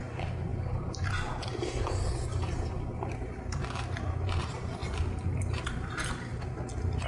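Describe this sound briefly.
Close-up eating sounds: chewing and biting, with repeated sharp clicks and scrapes of metal spoons and chopsticks against bowls and dishes, over a steady low hum.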